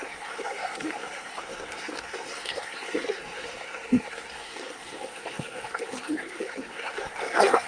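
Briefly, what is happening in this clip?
Shallow stream trickling and running over a sandy, stony bed as a steady watery hiss.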